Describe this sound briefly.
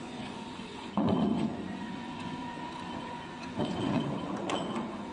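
Cat hydraulic excavator's diesel engine running under hydraulic load.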